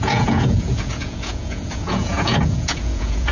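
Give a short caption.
Sharp metal knocks and clanks of steel bars and hand tools on the bare sheet-steel floor of a stripped truck cab.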